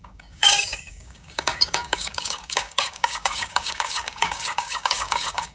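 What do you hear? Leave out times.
Metal spoon stirring a thick yogurt mixture in a stainless steel bowl, scraping and clinking against the bowl's sides in quick irregular strokes.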